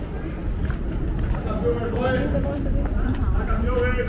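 Voices of people chatting, with a low wind rumble on the microphone.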